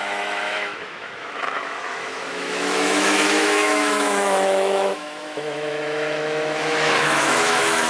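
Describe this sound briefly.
Several high-performance sports cars driving past one after another. Each engine revs up and drops back in pitch through gear changes, and the sound swells and fades as each car comes and goes.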